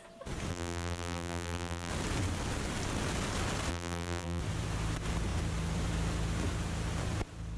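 Wind buffeting the microphone, a loud steady rumble and hiss, with a low steady hum joining about halfway through.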